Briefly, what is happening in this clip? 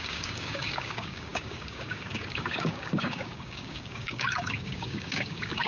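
Water splashing and trickling irregularly as hands work through shallow water feeling for fish.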